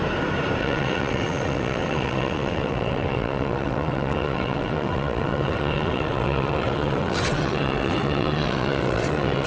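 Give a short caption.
Steady low engine rumble of a large container ship and its escort tug passing close by.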